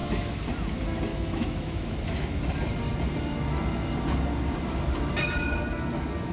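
A low-floor light-rail tram running past on its rails, a steady low rumble, with brief high-pitched tones about five and a half seconds in and again near the end.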